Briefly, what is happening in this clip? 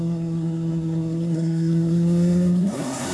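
Stock 1984 Yamaha RD500's 499 cc liquid-cooled V4 two-stroke engine under way. It climbs in pitch under throttle and drops sharply at each upshift, several times, with long falling stretches as the rider rolls off. Wind rush on the microphone swells during the pulls.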